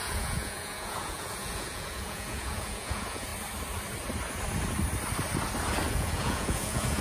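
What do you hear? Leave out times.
Steady hissing rush of snowmaking guns blasting, mixed with the scrape of skis running over packed snow.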